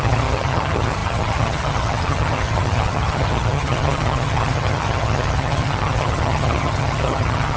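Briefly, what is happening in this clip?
Creek water flowing in a steady, even rush, with a low hum underneath.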